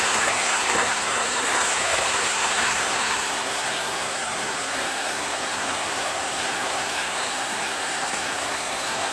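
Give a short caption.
Creek water flowing, a steady wash of water noise.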